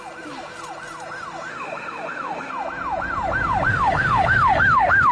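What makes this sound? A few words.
siren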